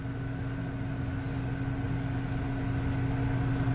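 Steady mechanical hum of a running machine: a low drone with a couple of steady tones above it, growing slowly louder.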